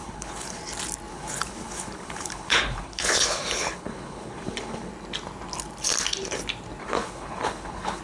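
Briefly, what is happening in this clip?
Close-up eating sounds: chewing and crunching of food.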